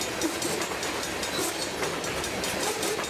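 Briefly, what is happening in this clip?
Eastbound CN freight train with a GE ES44DC diesel locomotive in the lead.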